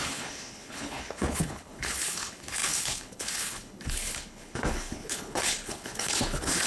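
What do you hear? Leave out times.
Foil-wrapped trading card packs and cardboard boxes being handled on a table: a busy run of rustling and sharp wrapper noise, with many light knocks as packs are pulled from the boxes and set down in stacks.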